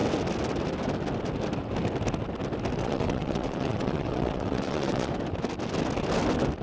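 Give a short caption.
Strong wind buffeting the microphone in gusts.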